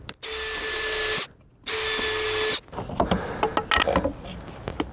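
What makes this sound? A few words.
drill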